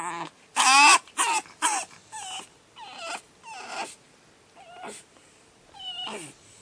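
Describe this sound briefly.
Pug puppy screaming.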